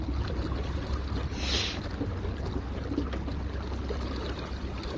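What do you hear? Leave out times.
Small boat under way on a lake.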